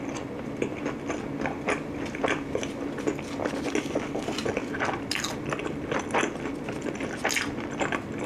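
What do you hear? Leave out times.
Close-miked pizza eating: biting into the crust and chewing, with frequent short crisp crunches and wet mouth clicks, over a steady low hum.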